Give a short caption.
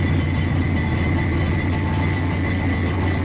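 Diesel-electric locomotives of a loaded freight train passing close by, their engines droning steadily.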